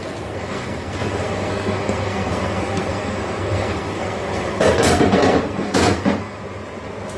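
A short clatter of kitchenware being handled about five seconds in, followed a second later by a single sharp knock, over a steady low kitchen background.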